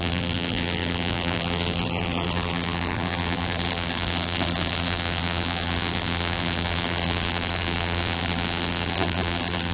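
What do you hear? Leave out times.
Shotcrete machine running steadily: a low motor hum under a constant hiss of compressed air spraying concrete from the nozzle.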